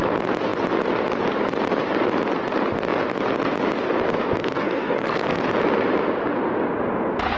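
A large fireworks salute: a dense, continuous rumble of many blending bursts, crackling with sharp pops throughout. Near the end a sudden bang is followed by a high steady whistle of about a second that drops away.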